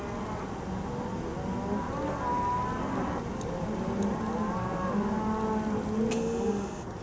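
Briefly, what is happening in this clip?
A herd of cattle, cows and calves, mooing continuously, many calls overlapping one another.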